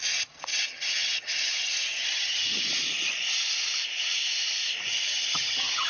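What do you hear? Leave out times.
Compressed air blowing through an outdoor shower's pipes and out of the shower head, a loud hiss of air and spraying water that purges the line of water for winterizing.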